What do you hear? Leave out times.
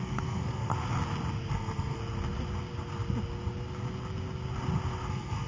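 Snowmobile engine running steadily at a near-constant pitch over a low rumble.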